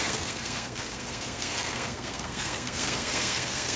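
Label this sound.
paper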